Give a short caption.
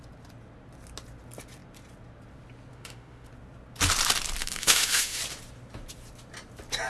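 A foil trading-card pack torn open and its wrapper crinkled.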